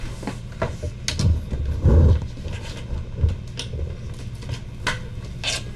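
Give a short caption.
Scattered light clicks, knocks and rubbing from gear and objects being handled at a desk.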